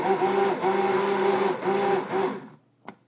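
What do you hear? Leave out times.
Stick blender running in a crock of liquid-soap mixture being blended toward soap paste, its motor tone wavering with short dips.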